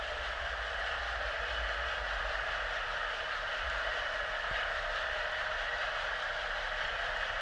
hydrophone recording. the boar is passing by...
7 June 2019, 18:40